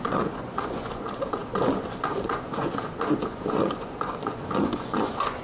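Phillips screwdriver turned by hand, driving a small screw into a plastic cord cover: faint, irregular creaks, clicks and scrapes.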